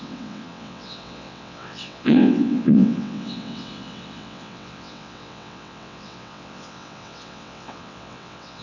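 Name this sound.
thump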